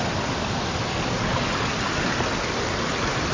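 Creek water rushing steadily over boulders, an even hiss and rumble with no breaks.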